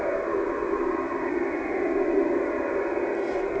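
Steady static hiss from an HF shortwave receiver's audio output, cut off above a couple of kilohertz by the receiver's narrow voice filter, with no clear signal in it.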